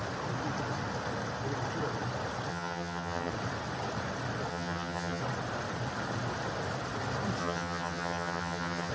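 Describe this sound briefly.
Steady rush of a small waterfall cascading over rocks into a stream pool.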